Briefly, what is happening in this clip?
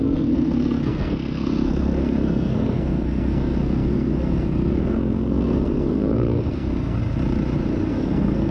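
Enduro dirt bike's engine running while being ridden, heard close up from on board, its revs rising and falling with the throttle.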